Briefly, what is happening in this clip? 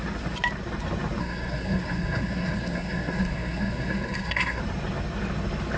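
Metal tongs and kitchen scissors clicking and clinking against a ceramic bowl while cutting crispy chicken cutlets into bite-size pieces.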